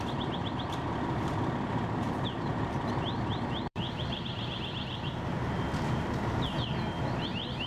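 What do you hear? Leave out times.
Fire-scene ambience: a steady engine drone under repeated trains of rapid, high-pitched chirping.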